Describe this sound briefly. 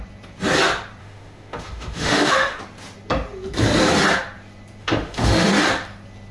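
Wooden plough plane cutting a groove along a pine strip.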